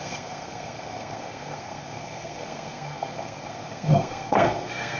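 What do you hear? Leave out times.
Hands and a small tool scraping and smoothing the wall of a soft clay pot.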